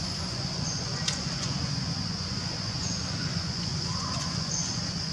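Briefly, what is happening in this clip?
Forest ambience: a steady high-pitched insect drone over a low rumble.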